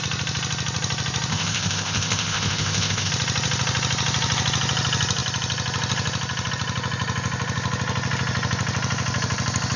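Single-cylinder diesel engine of a Kubota G1000 two-wheel hand tractor running with a steady rapid beat under load as it pulls a plough through the soil.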